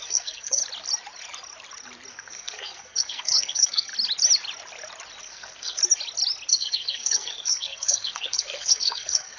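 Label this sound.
songbird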